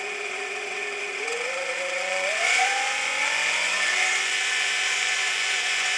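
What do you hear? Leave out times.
Turnigy 80-100 brushless outrunner motor running unloaded at 48 V on a hall-sensored controller, speeding up.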